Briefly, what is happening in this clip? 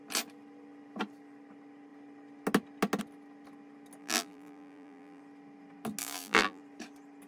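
Hand tools clicking and tapping on the metal parts of a Denso smog pump being reassembled.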